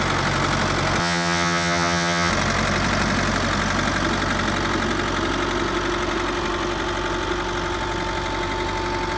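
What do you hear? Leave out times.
SAME Leopard 90 Turbo tractor's 4.2-litre four-cylinder turbodiesel idling steadily.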